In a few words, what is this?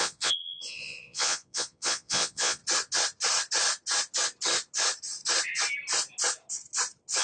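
aerosol spray can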